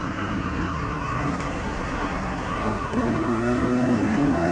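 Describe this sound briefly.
Yamaha YZ250 two-stroke motocross engine heard on board while riding, revving up and dropping back over and over as the throttle is opened and closed around the track.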